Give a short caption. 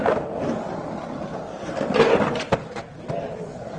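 Skateboard rolling on the concrete walls of an empty backyard pool.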